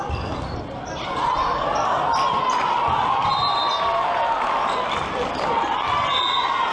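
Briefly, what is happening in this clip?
Volleyball match sounds in a large, echoing sports hall: scattered dull thuds of the ball being hit and bouncing on the court, under many players' and spectators' voices calling and cheering.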